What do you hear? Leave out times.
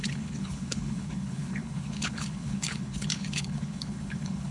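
Close-up biting and chewing of a pretzel-bun bacon cheeseburger.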